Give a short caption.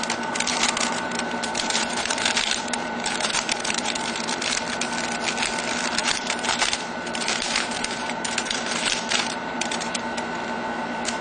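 Plastic mirror (bump) cube being turned quickly by hand: a dense, irregular stream of clicks and clacks from the layers snapping round, over a steady hum.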